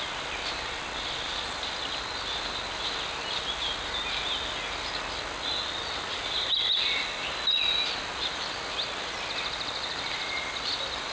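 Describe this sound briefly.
Birds singing and calling in woodland, heard through a trail camera's microphone over a steady hiss, with many short chirps and trills and a few louder calls late on.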